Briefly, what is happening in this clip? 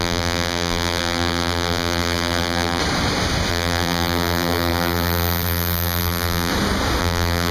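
Freight train passing close by.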